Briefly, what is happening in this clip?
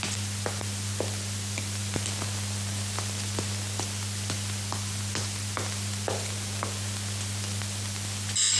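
Footsteps on the stairs, a string of light irregular taps, over a steady low hum.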